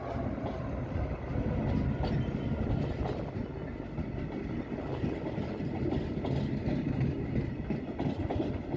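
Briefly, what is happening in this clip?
Freight train hauled by a Class 66 diesel locomotive running through slowly.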